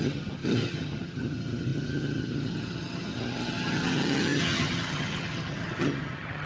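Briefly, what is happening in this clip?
Kawasaki Z750's inline-four engine, fitted with an aftermarket exhaust, accelerating and revving through the gears.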